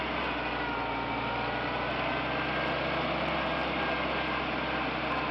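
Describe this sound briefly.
1956 Farmall Cub's small four-cylinder engine running steadily as the tractor is driven, its pitch dipping slightly a couple of times.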